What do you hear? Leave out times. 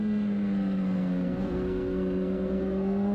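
Sport bike engine at high revs, its pitch rising and falling in long sweeps as the throttle opens and closes, with a few sharp drops in pitch.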